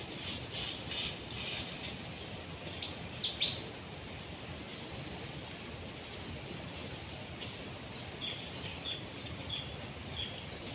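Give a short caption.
Steady high-pitched insect chorus with no let-up, faint and even, with a few brief high chirps and ticks scattered through it.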